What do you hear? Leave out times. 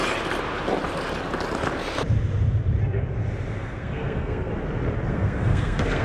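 Ice hockey rink noise: skate scrapes and stick clatter over a general hiss with faint voices.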